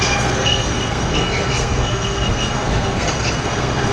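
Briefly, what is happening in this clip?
Kubota tractor's diesel engine running steadily under load as it pulls a wheel hay rake, with a strong low hum and scattered light clicks and rattles from the machinery.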